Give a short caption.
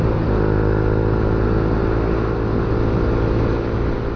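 Motorcycle engine running on the move with wind rushing over the onboard microphone.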